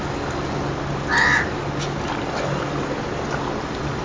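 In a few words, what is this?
crow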